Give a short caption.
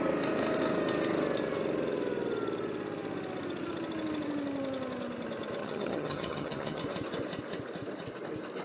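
Sand-collecting lawn machine with its motor and turbine wheel running down.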